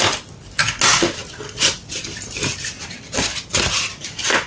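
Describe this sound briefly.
Kraft cardstock sheets being handled, slid and folded on a desk: irregular paper rustles and scrapes with light taps and clicks.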